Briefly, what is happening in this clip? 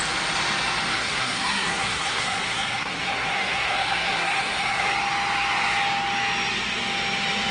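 Power drill running steadily, boring holes through drawer fronts for handles.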